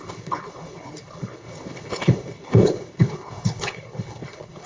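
Hands kneading soft flour dough in a plastic mixing bowl: faint squashing and rustling, with a few short soft thuds, the loudest nearly three seconds in.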